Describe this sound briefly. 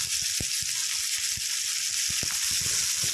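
Sliced onions sizzling steadily in hot oil in a metal kadhai, just after the oil was added, with scattered light taps and scrapes as a spatula stirs them.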